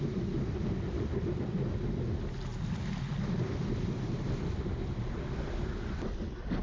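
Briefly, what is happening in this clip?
Steady wind buffeting the microphone of a board-mounted camera, over the rushing and splashing of water as a paddleboard rides a breaking wave.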